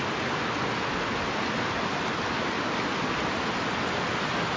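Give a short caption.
River rapids rushing in a loud, steady roar of whitewater over boulders.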